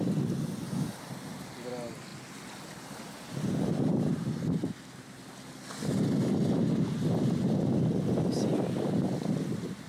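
Wind buffeting the phone's microphone in gusts, with quieter lulls between them and a single sharp click about four seconds in.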